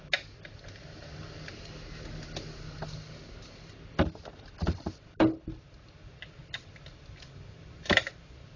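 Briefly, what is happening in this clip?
Scattered sharp clicks and knocks of plastic parts as an HP LaserJet 100 Color MFP M175nw imaging drum unit is handled and worked apart by hand.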